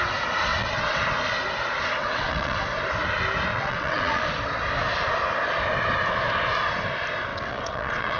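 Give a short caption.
Jet turbine of a giant-scale RC F-15 Eagle model in flight: a steady high whine whose pitch swoops down and up as the jet passes.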